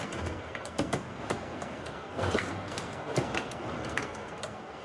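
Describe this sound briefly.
Table football (foosball) in play: many sharp, irregular clacks and knocks as the ball is struck by the players and the rods are slid and spun.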